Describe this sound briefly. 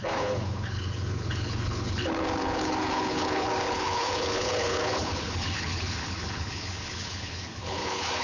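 BNSF diesel locomotives' air horn sounding repeated blasts as an intermodal piggyback train approaches and passes.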